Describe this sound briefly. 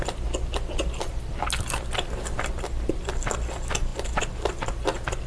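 Close-miked mouth sounds of eating: steady wet chewing with many small clicks.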